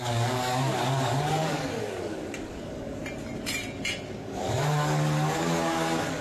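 Water poured into a hot cast-iron kazan of fried meat and carrots, sizzling and hissing as it steams. A loud motor-like drone rises and falls in pitch twice over it.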